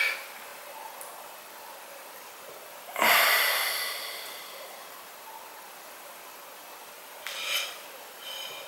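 A person breathing out heavily through the nose close to the microphone about two and a half seconds in, fading over about a second, with two fainter breaths near the end; otherwise quiet room tone.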